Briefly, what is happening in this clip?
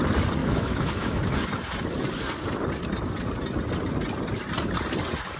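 Boat engine idling unevenly while the boat sits in the water.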